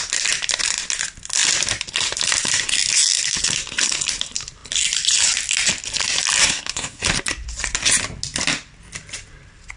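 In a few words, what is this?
card pack wrapper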